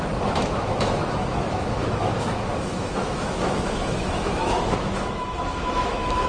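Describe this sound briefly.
Diesel subway work train and an R142A subway train running past on elevated tracks: a heavy rumble, with wheels clacking over rail joints.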